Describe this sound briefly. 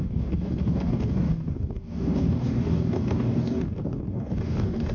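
A small fishing boat's engine running steadily with a low, even note, and wind gusting on the microphone.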